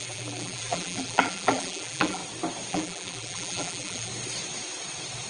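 Chopped capsicum and onion sizzling in oil in a nonstick pan while a spatula stirs them. The spatula scrapes and taps against the pan several times, mostly in the first three seconds.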